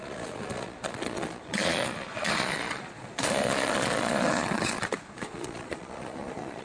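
Inline skate wheels rolling over asphalt, a rough rolling noise in several passes, the loudest starting suddenly about halfway through and lasting a couple of seconds, ending in a few sharp clicks.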